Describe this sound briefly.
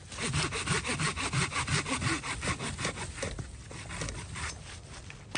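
Hand saw cutting through a fallen birch log with rhythmic back-and-forth rasping strokes in two bouts.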